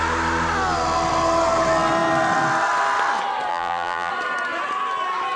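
A rock band's last held chord, with a pitched line sliding downward, rings on and stops about halfway through. The audience then cheers and claps, with shouts.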